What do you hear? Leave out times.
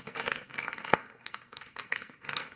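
Plastic MRE flameless ration heater bag crinkling and rustling as hands work inside its open top, in dense, irregular crackles.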